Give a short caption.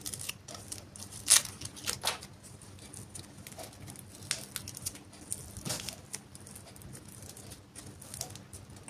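Hands kneading, stretching and squishing clear slime mixed with lipstick and glitter.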